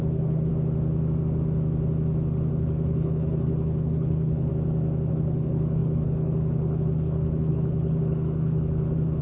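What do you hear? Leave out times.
Magni Gyro M16 gyrocopter's engine and pusher propeller droning steadily in cruise, heard from the open cockpit.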